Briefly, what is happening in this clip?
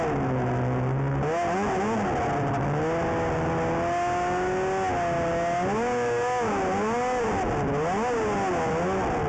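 Polaris 800 snowmobile's two-stroke engine under varying throttle.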